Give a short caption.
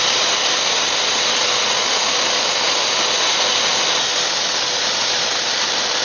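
Electric drill with a sanding disc sanding rust off the steel head of a double-bit axe, with a steady motor whine under the noise of the abrasive on the metal.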